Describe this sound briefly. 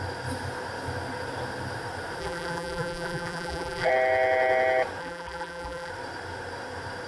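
Steady cabin drone of a Beechcraft King Air twin-turboprop on final approach.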